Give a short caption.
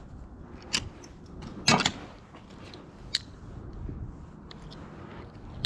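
Pliers working a cast-aluminum handle off a brass hose-bib valve: scattered metal clicks and knocks of handling.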